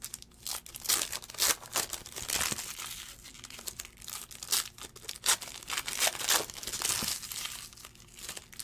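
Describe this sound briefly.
Foil wrappers of Donruss basketball card packs being torn open and crinkled by hand, a dense run of crackling that goes on without a break.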